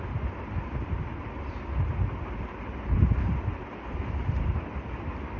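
Low, uneven rumbling background noise that swells a little past the middle, with a faint steady hum above it.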